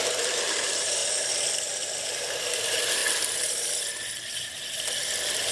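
RC drift car running on rough asphalt, its hard plastic wheels rattling and rubbing over the surface under the drive motor's whine. The noise dips around three and a half to four and a half seconds in as the car moves farther off.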